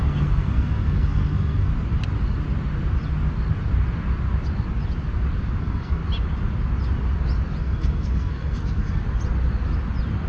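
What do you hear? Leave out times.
Steady low rumble of distant city traffic, with a few faint bird chirps scattered through.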